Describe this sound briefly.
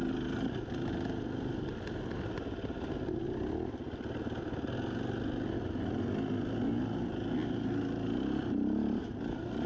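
Off-road dirt bike engine running under changing throttle on a trail ride, heard from the rider's own bike, its note rising and falling.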